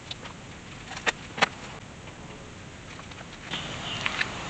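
A few faint clicks and taps, the two sharpest close together about a second in, over a low hiss that grows slightly louder near the end.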